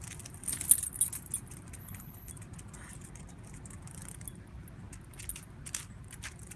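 Dog's metal collar tags jingling and clinking as the dog lowers its head and noses at the ground. A brief burst of sharp clinks about half a second in is the loudest, followed by lighter scattered clinks now and then.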